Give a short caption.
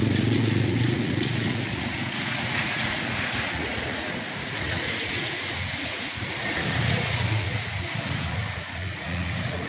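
Cars driving past on a wet paved street: engine sound and tyre hiss on the wet paving.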